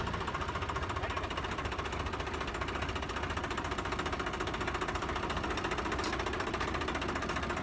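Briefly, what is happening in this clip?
Diesel tractor engine running steadily close by, with a fast knocking rattle.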